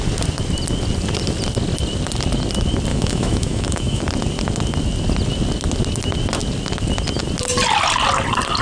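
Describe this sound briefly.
Campfire crackling, with sharp pops throughout.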